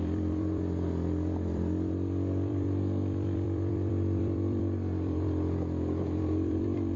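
Motorcycle engine running steadily while riding, its pitch dipping and picking up slightly a few times with the throttle.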